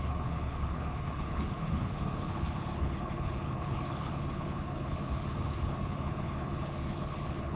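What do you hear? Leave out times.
A two-car Tobu Kameido Line electric train running, heard from just behind the driver's cab.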